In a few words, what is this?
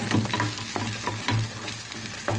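stirring pan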